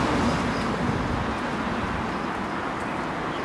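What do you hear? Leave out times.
Road traffic.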